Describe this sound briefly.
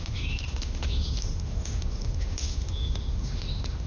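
Small knife tapping and cutting on a tiny wooden board, many light clicks, as a small onion is diced. Birds chirp in short trills at intervals over a steady low rumble.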